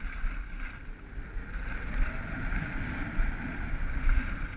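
Skis sliding and scraping over snow on a downhill run, a steady hiss, with wind rumbling on the microphone.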